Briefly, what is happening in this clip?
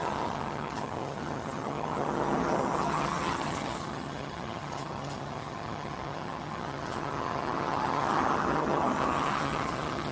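Road vehicles passing several times, each a swell of noise that rises and fades.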